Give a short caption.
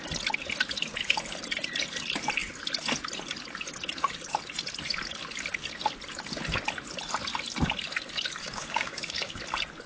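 Small mountain spring trickling faintly, with many small irregular drips.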